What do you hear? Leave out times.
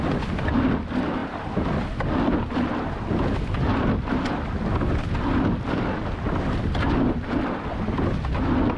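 Wind buffeting the microphone of a camera mounted low on a moving rowing boat, over water rushing along the hull, with frequent short knocks.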